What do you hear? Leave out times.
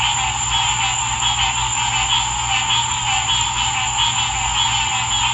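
A chorus of many frogs calling together at night, a dense, fast-pulsing, unbroken din, with a steady high-pitched whine above it.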